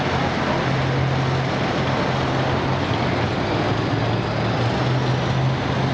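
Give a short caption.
Heavy military vehicles on a wet asphalt street, giving a continuous loud rumble. A tracked tank drives away as the sound opens.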